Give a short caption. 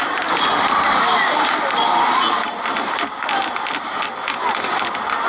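Busy market ambience: a crowd of voices chattering, with frequent sharp clicks and clinks throughout.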